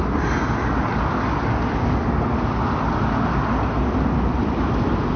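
Steady wind blowing across the microphone, with small lake waves washing against the shore rocks.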